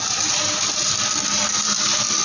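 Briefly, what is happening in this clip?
Stick (shielded metal arc) welding arc crackling and sputtering steadily as the electrode burns down along the weld, throwing sparks.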